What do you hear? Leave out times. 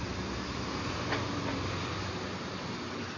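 Street traffic: cars passing on a busy multi-lane road.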